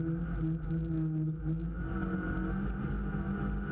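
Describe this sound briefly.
Super 1600 class race car's engine heard from inside the stripped cabin, running hard under racing load.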